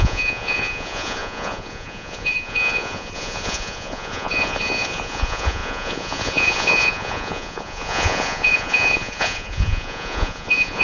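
A hunting dog's beeper collar sounding faintly, a short double beep repeating about every two seconds. Underneath it, dry bracken rustles and crunches underfoot.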